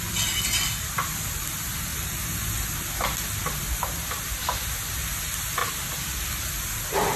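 Metal spatula scraping and tapping against a wok in a series of short separate clicks and scrapes, over a faint steady sizzle of hot oil.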